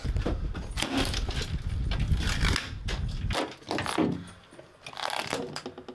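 Scattered knocks and clicks of cabinet panels and hinges being handled as the cabinets are taken apart, with a low rumble for the first three and a half seconds.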